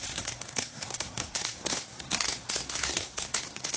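Consumer fireworks crackling: a dense, irregular run of sharp pops and snaps, several a second.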